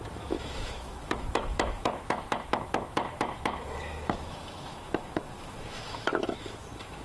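Butt end of a cobble hammer's wooden handle tapping a sandstone cobble down into a semi-dry sand-and-cement bed: a quick run of about a dozen sharp taps, roughly four a second, then a few single taps, seating the cobble to line and level.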